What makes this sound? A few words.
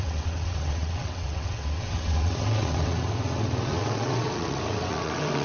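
V8 engine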